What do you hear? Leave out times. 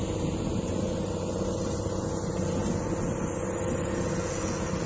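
John Deere 6210R tractor's six-cylinder diesel engine running steadily under load as it pulls a field implement across tilled ground.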